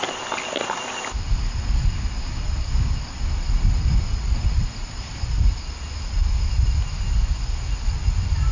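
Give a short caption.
A dog chewing and crunching kibble and vegetable pieces from a bowl, a run of short irregular clicks, over a steady high buzz of insects.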